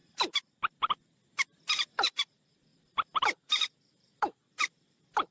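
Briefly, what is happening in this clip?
Common moorhen and watercock calls mixed together: a run of short, clipped calls, some single and some in quick pairs or triplets, with brief gaps between.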